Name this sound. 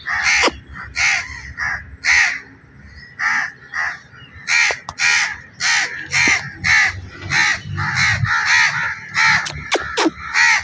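bird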